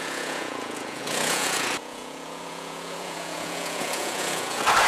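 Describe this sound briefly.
FunBikes GT80 Trail Blazer buggy's 200cc engine running as it drives, its pitch rising and falling with the throttle, heard in several passes that cut abruptly from one to the next.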